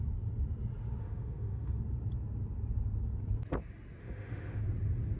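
Steady low rumble of a moving car, with one short click a little past halfway.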